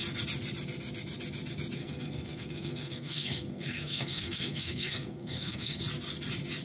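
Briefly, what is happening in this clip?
Steel blade of a Ganzo Firebird F759M folding knife (440C steel) being stroked back and forth on a wet Binsui 1000-grit Japanese natural whetstone: a rapid, gritty scraping hiss. It comes in runs broken by short pauses.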